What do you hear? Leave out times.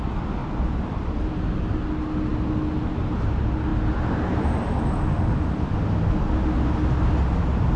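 City street ambience.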